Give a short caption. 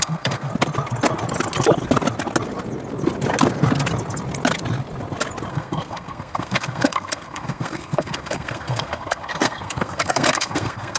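Sped-up workshop sound of spanner work on an MGB engine: rapid, irregular metallic clinks and knocks of tools and engine parts.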